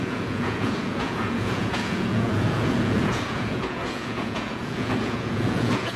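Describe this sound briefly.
Indian Railways passenger train of LHB coaches rolling along a station platform: a steady rumble of wheels on rail.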